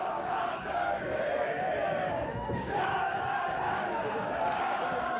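Loud, continuous crowd of men shouting and chanting together in celebration, many voices overlapping.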